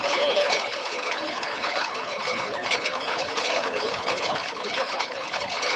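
Crowd of people talking and shouting over one another around a herd of horses, with the clatter of hooves on the road mixed in.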